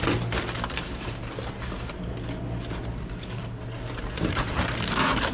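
Aluminium foil crinkling and rustling as a foil-wrapped sandwich is handled, a run of small crackles that grows louder about five seconds in, over a steady low hum.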